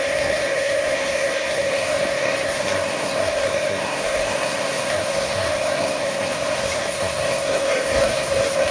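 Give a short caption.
Pressure washer running steadily, its motor and pump giving a constant hum with a higher whine, while the water jet hisses against the coil of a split air conditioner's indoor unit during a jet cleaning service.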